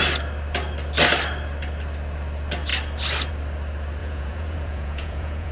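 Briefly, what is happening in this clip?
Cordless drill-driver running out the sheet-metal screws of an AC condenser's cabinet panel in short bursts.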